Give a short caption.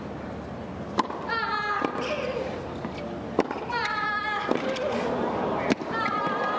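A tennis serve and rally.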